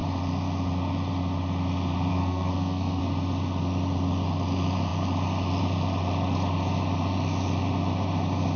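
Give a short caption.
New Holland TM155 tractor's six-cylinder diesel engine running steadily under load while pulling a five-furrow plough, growing louder as it approaches.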